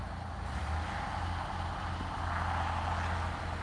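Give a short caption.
JLG 400S telescopic boom lift's engine running steadily while the boom is raised, with a constant low hum throughout.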